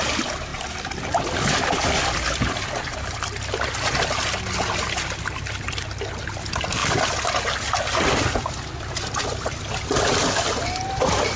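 Large fish thrashing in a shallow tarp-lined tank of water, splashing hard over and over, with water sloshing and dripping as a fish is handled and lifted out near the end.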